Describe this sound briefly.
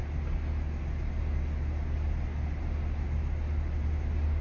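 Steady, deep machinery drone of a container ship's engine room, heard inside the engine control room.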